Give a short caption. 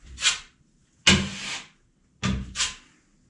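Metal filling knife scraping joint compound onto a plasterboard ceiling in about half a dozen short strokes.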